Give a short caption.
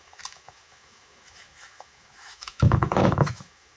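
Scattered small clicks and knocks of a paintball marker's parts, muzzle comp and body screw being handled and fitted.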